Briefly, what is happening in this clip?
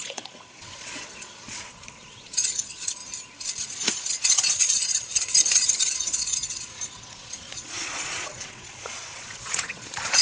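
Hooked rainbow trout thrashing and splashing at the water's surface beside the boat, in bursts.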